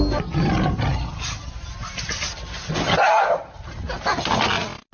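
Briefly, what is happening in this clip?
Dogs barking and snarling in alarm.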